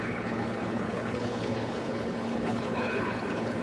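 Steady stadium background noise with a constant low hum, and faint snatches of distant voices near the start and about three seconds in.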